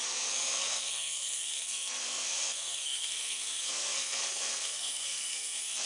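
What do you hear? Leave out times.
Angle grinder with a cutting disc spinning up and cutting through welded steel wire mesh: a steady, high-pitched grinding over the motor's whine.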